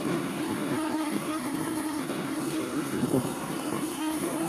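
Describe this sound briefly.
Portable electric pressure washer running: its pump motor hums steadily under the hiss of the water jet spraying down a quad bike, with a few light knocks along the way.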